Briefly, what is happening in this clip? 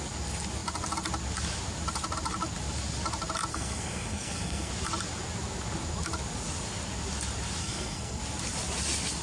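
Forest ambience: a steady high-pitched insect drone.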